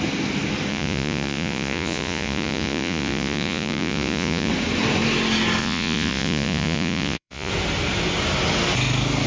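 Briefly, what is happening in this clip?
Street traffic: motor vehicles passing close by over a steady low engine rumble.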